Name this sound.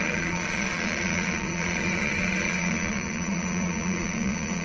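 CNC milling machine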